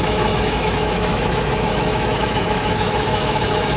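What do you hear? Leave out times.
Metal lathe running steadily with a piston spinning in its chuck: a constant motor and gear hum with a steady whine. A hand tool is held against the spinning piston crown to break the edge of the freshly cut dish.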